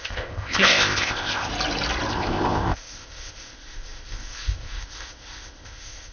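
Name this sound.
sink scrubbing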